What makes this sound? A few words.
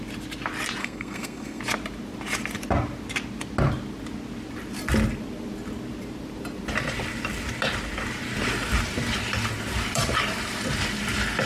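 knife chopping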